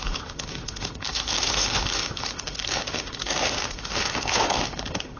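Foil wrapper of a Panini Prizm basketball card pack crinkling and tearing as it is opened by hand; the crackling stops near the end.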